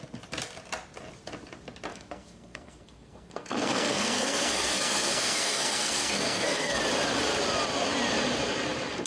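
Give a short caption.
Nutri Ninja countertop blender: a few clicks and knocks as the lid is pressed on.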